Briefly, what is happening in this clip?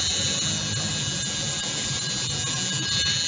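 Tattoo machine buzzing steadily while tattooing skin.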